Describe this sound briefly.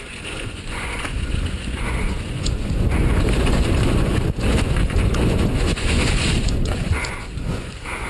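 Wind buffeting a helmet-mounted camera's microphone on a fast downhill mountain-bike run, under the noise of tyres through wet mud and puddles and the bike clattering over rocks and roots.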